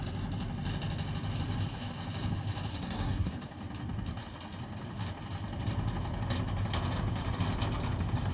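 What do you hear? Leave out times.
Small concrete dumper's engine running with a steady clattering hum as the machine is driven around, the engine note rising and falling with short dips in revs several times.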